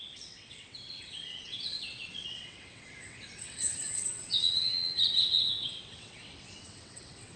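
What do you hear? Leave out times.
Small songbirds chirping and twittering in quick, high phrases, with several louder flurries, over a faint steady background noise.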